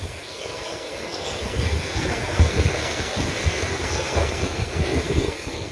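Wind buffeting the microphone in uneven low gusts, over the steady wash of small sea waves on the shore; the gusts grow stronger about a second in.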